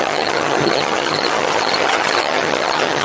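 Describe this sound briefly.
Nature ambience of running or lapping water, a steady rushing hiss.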